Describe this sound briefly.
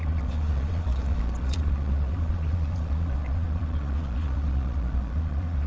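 Steady low rumble of an idling car engine heard from inside the cabin.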